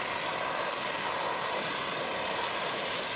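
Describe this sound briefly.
Oxy-fuel torch flame running with a steady hiss, heating a cast iron part to red heat for bronze brazing.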